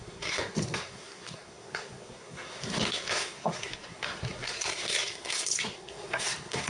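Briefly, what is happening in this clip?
A crinkly blind-bag wrapper being handled and torn open by hand.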